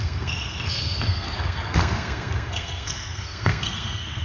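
Futsal ball being kicked and played on a wooden indoor court: a few sharp thuds, the loudest about two seconds in, with players' shoes squeaking on the floorboards.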